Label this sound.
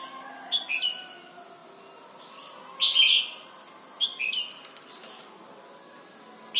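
bulbul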